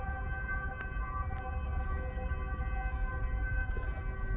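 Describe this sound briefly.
Bells ringing, several notes of different pitch sounding and overlapping.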